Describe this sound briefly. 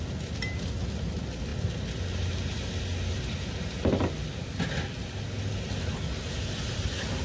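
Rice noodles and vegetables sizzling in a frying pan as they are stir-fried and turned with tongs, with a few sharp clicks of utensils against the metal.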